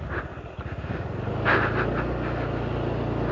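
Motorcycle engine running at low speed on a stony dirt track, its note settling and rising slightly about half a second in, then holding steady.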